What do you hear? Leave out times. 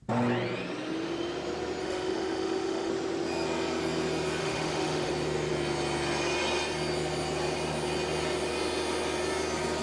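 A few light knocks of the panel being handled.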